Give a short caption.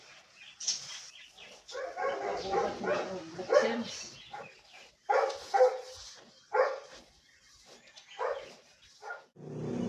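A dog barking several times in a ragged string of short barks.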